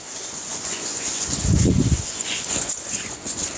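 Crisp rustling and crackling of a folded cotton blouse-fabric piece and its packing being handled and unfolded. A brief low sound about halfway through is the loudest moment.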